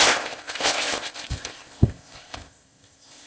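Grey plastic poly mailer envelope crinkling and rustling as it is handled and opened, with a single soft thump about one and a half seconds in.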